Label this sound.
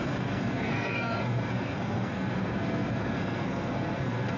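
cat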